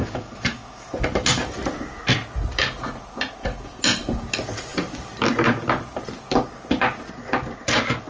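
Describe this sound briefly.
Chunky Kid K'nex plastic pieces clicking and snapping together and being set down on a wooden tabletop: irregular sharp clicks, a few much louder than the rest.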